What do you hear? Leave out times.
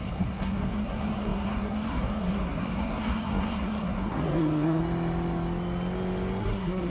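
Dodge Charger Hellcat's supercharged 6.2-litre V8 heard from inside the cabin at track pace, running hard under throttle.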